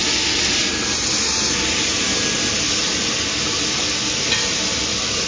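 Pav bhaji frying and being stirred in the pan: a steady sizzle with a few faint scrapes and clicks.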